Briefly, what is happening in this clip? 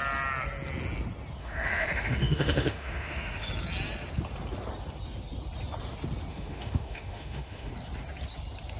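Zwartbles sheep bleating again and again.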